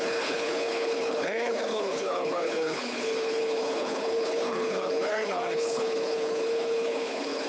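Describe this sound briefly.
Kirby Avalir G10D upright vacuum cleaner running on a rug, its motor giving a steady humming tone over a rush of air.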